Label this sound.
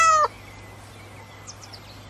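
cat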